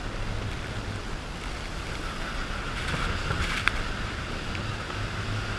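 Water rushing under a four-person raft on a water-coaster slide, heard as a steady rumble and hiss, with spray and wind noise on an action camera. A few short sharp ticks come about halfway through.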